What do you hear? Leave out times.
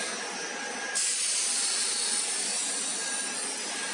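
Stainless-steel pipe-making machine (tube mill for vacuum bottle tubing) running: a steady, dense mechanical drone with a few held tones and scattered knocks.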